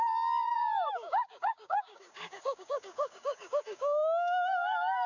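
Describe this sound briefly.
Exaggerated vocal cries from a young person.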